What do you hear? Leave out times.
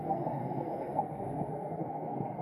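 Muffled underwater rushing.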